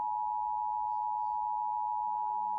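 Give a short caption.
Emergency Alert System broadcast signal.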